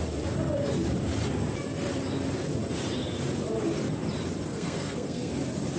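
Hands crumbling dry clumps of sand and dirt, the loose grains pouring down onto a heap of dry sand, a continuous gritty crumbling noise.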